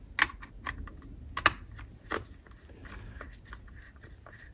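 A few faint, separate clicks of a steel screwdriver and small screws against the plastic housing of an electric pencil sharpener while the screws of its gear cover are taken out, the sharpest about one and a half seconds in.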